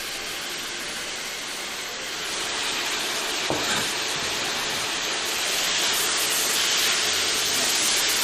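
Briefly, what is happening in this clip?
Garlic sprouts and fried tofu sizzling in a hot wok as a wooden spatula stirs and tosses them, a steady frying hiss throughout.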